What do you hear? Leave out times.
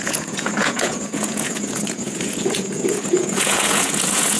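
Clear plastic wrapper crinkling and rustling in short irregular bursts as a block of margarine is handled and scooped out with a plastic spatula. A faint steady high chirring of live crickets runs underneath.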